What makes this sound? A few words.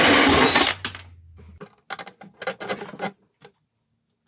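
power tool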